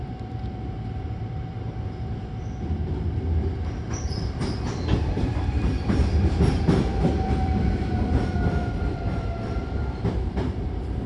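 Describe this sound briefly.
Hankyu Kyoto Line train running between stations, heard from inside the car by the doors: a steady rolling rumble with scattered rail-joint clicks.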